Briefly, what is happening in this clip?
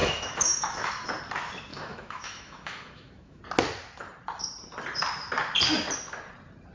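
Table tennis play: the ball clicking off bats and table in quick succession, with short high squeaks of shoes on the sports-hall floor. Two stretches of play.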